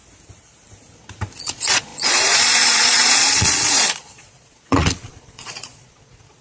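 Hand-held power drill running for about two seconds, boring a hole through a plastic model-car wheel hub with a thin bit: a steady motor whine that stops abruptly after a sharp knock. A short, loud knock follows about a second later.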